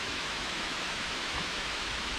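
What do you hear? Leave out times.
Steady rushing of Sherman Falls, a curtain waterfall, and Ancaster Creek, heard as an even hiss of falling water. A low rumble comes and goes underneath.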